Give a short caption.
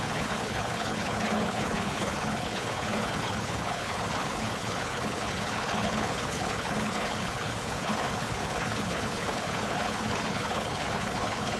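Screen Machine (SMI) portable impact crusher running under load, crushing rock: a loud, steady, unbroken mechanical din.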